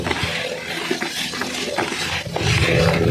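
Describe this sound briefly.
Hands mixing and rubbing damp fishing groundbait in a plastic bucket, with scattered soft crunching clicks.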